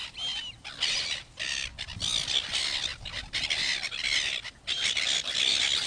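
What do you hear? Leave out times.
A flock of small gulls squealing and calling over one another without pause while they crowd around to be fed.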